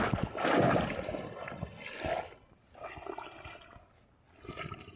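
Hands groping through water hyacinth and shallow water: water splashing and leaves rustling in irregular bursts, strongest in the first two seconds, then two shorter, fainter bursts with brief pauses between.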